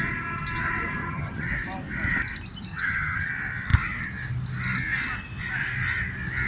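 Crows cawing over and over, a run of short harsh calls about two a second, with fainter high chirps of small birds behind them.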